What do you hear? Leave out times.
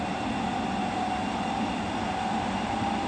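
Interior running noise of a Nagoya Municipal Subway 6000 series car with its original Toshiba GTO-VVVF traction equipment.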